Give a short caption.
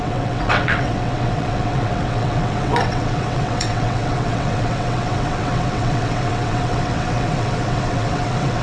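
A hammer tapping a hard cast crank lever down in a machine vise, seating it level on lead ingot bars.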